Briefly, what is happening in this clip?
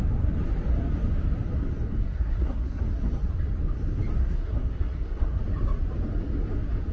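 JR Kobe Line rapid electric train running along the track, a steady low rumble of wheels on rail.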